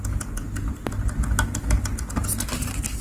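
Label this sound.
bird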